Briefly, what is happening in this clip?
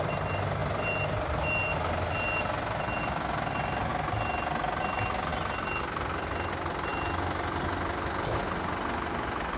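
Reversing alarm of an Isuzu Elf minibus sounding a steady series of high, evenly spaced beeps as it backs up, over the low rumble of its running engine.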